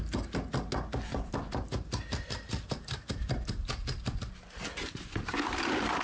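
Length of timber tapped rapidly and repeatedly on wet, freshly laid concrete to tamp the surface, about five or six taps a second, with a louder rough noise near the end.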